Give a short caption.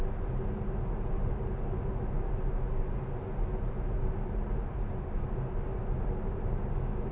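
Steady road noise inside the cabin of a Tesla Model S electric car cruising along a paved road.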